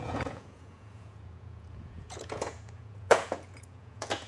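Sharp metal clanks and clinks of transmission parts and hand tools on a steel workbench, a handful of separate hits with the loudest about three seconds in, over a steady low hum.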